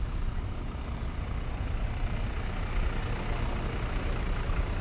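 Wind rumbling on the microphone of a camera carried on a moving bicycle, with road noise; a hiss grows stronger about two seconds in.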